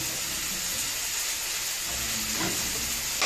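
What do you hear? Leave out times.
Steady hiss of pots cooking on a gas stove.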